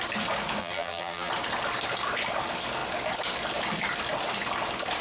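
Steady rushing noise like running water, even throughout with no distinct events.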